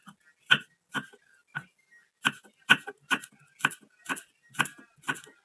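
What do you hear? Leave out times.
Knife slicing garlic cloves on a wooden cutting board.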